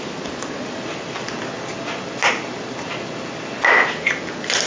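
Flip-up lens cover caps on a rifle scope snapping open and shut: a few sharp plastic clicks, starting about two and a half seconds in, the loudest near four seconds.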